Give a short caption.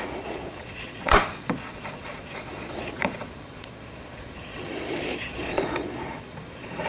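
A hand-cranked Forster Original Case Trimmer turning the outside of a brass case neck: a faint, steady mechanical whir of the cutter and spindle as the handle is turned.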